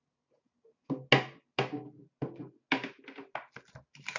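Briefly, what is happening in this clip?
Unwrapping a hobby box of 2011-12 Upper Deck The Cup hockey cards by hand: crinkling shrink wrap and cardboard, with irregular clicks and knocks as the tin pack inside is handled and set on a glass counter.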